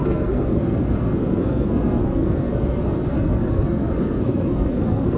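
Steady in-flight cabin noise of a Boeing 777-300ER: engine and airflow noise as an even, low hum that does not change.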